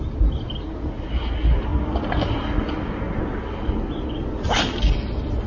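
Outdoor rumble of wind and camera handling, with a few faint clicks and a brief rushing hiss about four and a half seconds in.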